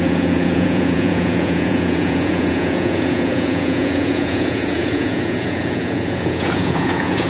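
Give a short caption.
Heavy diesel engine running steadily at a constant speed.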